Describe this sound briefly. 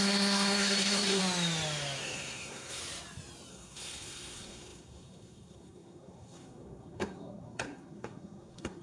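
Bosch random orbit sander running steadily at full speed against the edge of a wooden table top.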